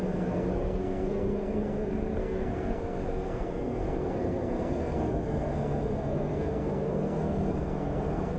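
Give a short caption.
Polaris snowmobile engine running at a steady cruising speed as the sled travels along a packed snow trail, its pitch drifting only slightly, over a continuous rumble of track and wind noise.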